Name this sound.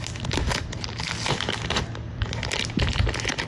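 plastic bag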